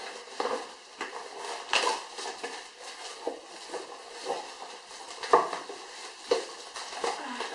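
Cardboard shipping box being handled as books are worked out of it: irregular rustles, scrapes and light knocks, with a few sharper ones about two seconds in and again near five and a half and six and a half seconds.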